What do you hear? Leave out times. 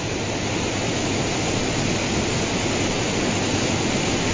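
Floodwater from torrential rain rushing steadily through a breached road, a continuous loud torrent of water.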